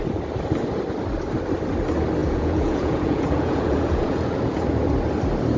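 Large dairy-barn cooling fans running, a steady rushing noise with a low hum underneath, switched on automatically once the sprinklers stopped.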